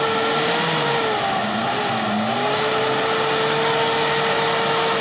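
Off-road 4x4's engine revving hard as it churns through deep mud. The engine note dips and rises over the first couple of seconds, then holds high and steady.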